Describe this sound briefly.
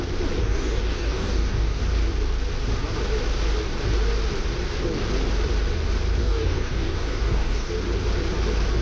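Steady cabin noise of a car driving through heavy rain: rain on the roof and windscreen and tyres on the flooded road, over a strong low rumble.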